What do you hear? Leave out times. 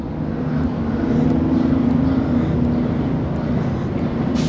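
Street traffic beside the sidewalk.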